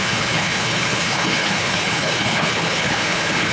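Electric band saw running steadily while pieces of fish are pushed through its blade, a constant mechanical hum and whir.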